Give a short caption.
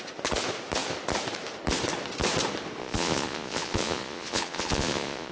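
'Ace of Spade' 49-shot firework cake firing.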